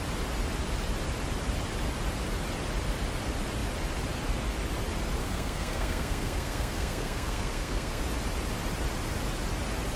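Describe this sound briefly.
Steady rush of a large waterfall's falling water, an even noise with no rhythm or tones.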